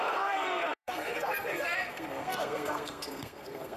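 Several men shouting and calling over each other during an amateur football match, cut off briefly about half a second in, with one sharp thud of the ball being kicked near the end.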